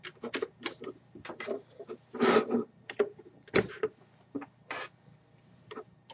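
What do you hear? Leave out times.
Irregular clicks, taps and knocks of test leads with banana plugs being handled and pushed into the sockets of a lamp box and a laboratory power supply.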